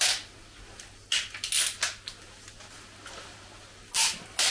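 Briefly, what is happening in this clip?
Sharp metallic clicks and knocks of tools and parts against a diesel engine block.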